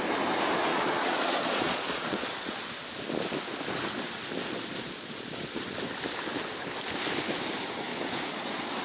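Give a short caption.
Sea surf washing onto a sandy beach.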